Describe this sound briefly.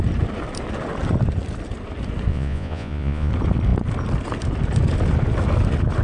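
Mountain bike riding over rough, loose gravelly singletrack: tyres crunching and the bike rattling and knocking irregularly over bumps, over a low rumble of wind on the camera microphone.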